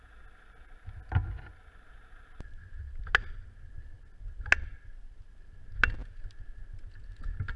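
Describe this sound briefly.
Chainsaw running throughout while felling trees.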